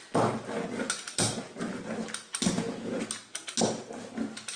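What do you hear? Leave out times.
Rubber brayer rolled back and forth through wet acrylic paint on a homemade printing plate.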